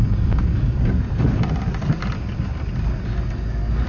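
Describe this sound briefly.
Vehicle driving along a road, heard from inside: a steady low engine and road rumble with a few light knocks.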